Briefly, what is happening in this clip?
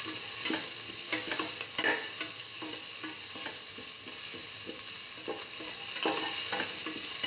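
Sliced onions frying in oil in a stainless steel pan with a steady sizzle.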